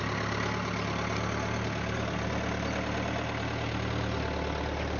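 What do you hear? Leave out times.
Tractor engine running steadily with a low, even drone.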